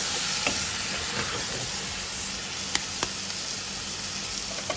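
Chicken and tomato curry sizzling steadily in a stockpot as the tomato cooks down, with a few sharp ticks through it.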